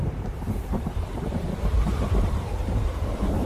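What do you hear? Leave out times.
Storm noise: strong wind and heavy rain, with gusts buffeting the microphone into a loud, continuous low rumble.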